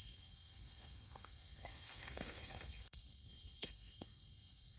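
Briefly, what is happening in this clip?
Steady, high-pitched drone of forest insects.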